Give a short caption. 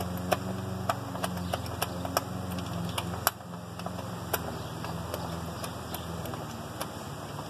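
Hand tools clicking and tapping on metal bolts and brackets on an engine's intake manifold, in irregular single clicks with a few quick clusters.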